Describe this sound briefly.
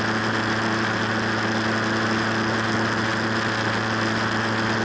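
Motorcycle engine running at a steady highway cruise, a constant engine hum mixed with wind and road noise.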